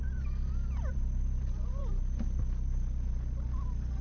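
Steady low rumble of engine and road noise heard inside a moving car's cabin, with a few faint wavering tones over it.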